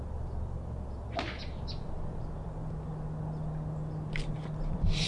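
Golf wedge striking the ball once, a single sharp click about a second in.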